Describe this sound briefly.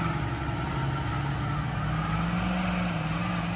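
Heavy diesel engines of an FMTV army 6x6 truck and a lifted pulling truck running hard under load in a tug-of-war, the revs rising and falling again and again over a steady deep drone.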